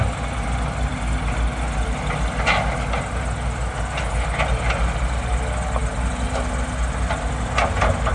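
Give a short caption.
Heavy diesel engines of tracked hydraulic excavators running steadily, with scattered clanks and knocks as the buckets dig into rocky soil.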